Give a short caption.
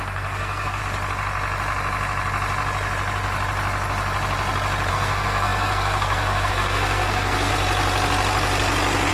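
Farm tractor's diesel engine running steadily as it pulls a rotary tiller through ploughed soil.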